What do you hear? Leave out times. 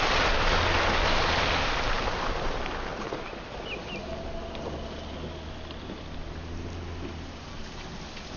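An SUV being driven off-road into the bush: its engine running with tyres rolling over rough ground and dry brush.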